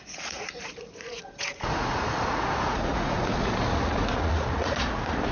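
A few light clicks and rustles of a parcel being handled, then, about two seconds in, a sudden switch to a steady, rumbling vehicle noise.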